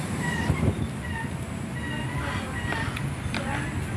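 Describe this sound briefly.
Kittens eating from a plastic tub and jostling over the food, with a few sharp clicks and short high-pitched calls over a steady low rumble.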